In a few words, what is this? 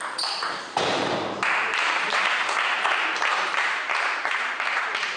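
table tennis ball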